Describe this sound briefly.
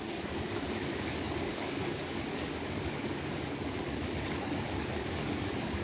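Tropical-storm wind and rain: a steady rushing of falling rain and gusting wind, with wind buffeting the microphone.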